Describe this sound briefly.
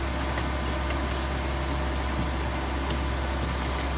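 Miniature park train's locomotive engine running steadily as the train travels, a low drone with a thin high whine over it, heard from aboard a trailing passenger car.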